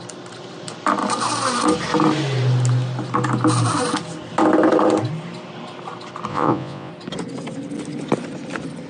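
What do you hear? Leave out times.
Irregular clicks, taps and short rattling scrapes of the hard plastic instrument-cluster housing being handled and fitted together, with a few longer rustling stretches.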